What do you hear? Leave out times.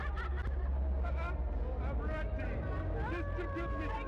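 Loud crowd chatter: many voices talking and calling out at once over a deep steady rumble.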